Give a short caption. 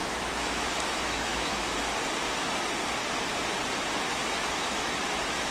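Fast-flowing river rushing over rocky rapids: a steady, even roar of water.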